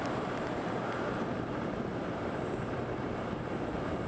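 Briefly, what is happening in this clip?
Honda motorcycle's engine running steadily at highway cruising speed, about 110 km/h, under heavy wind rush on the microphone.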